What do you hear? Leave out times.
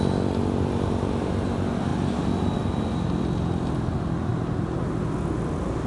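Honda BeAT scooter's single-cylinder engine running under a low rumble of wind and road noise on the handlebar phone's microphone.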